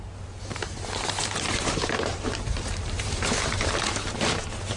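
Brown wrapping paper crinkling and rustling as a parcel is opened by hand, in irregular crackles that start about a second in.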